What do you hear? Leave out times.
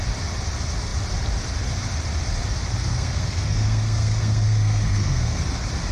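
Water fountain's central jet and ring of arcing jets splashing steadily into the basin, a constant hiss of falling water.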